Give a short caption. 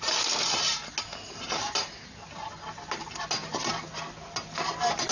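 Steel screwdriver tip grinding and clicking in a screw head as the screw is tightened down onto a hacksaw blade in a plastic box, with small metallic clicks and scrapes as the blade shifts.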